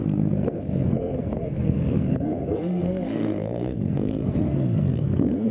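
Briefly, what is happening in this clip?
KTM motocross bike engine revving hard and changing pitch as it is ridden.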